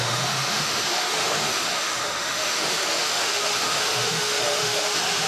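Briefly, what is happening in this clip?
Electric power tool running under load on plywood.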